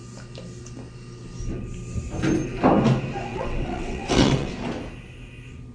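Stainless-steel doors of a 1990 Dover hydraulic elevator sliding open at a landing, with two louder rushes of door noise about two and a half and four seconds in over a steady low hum.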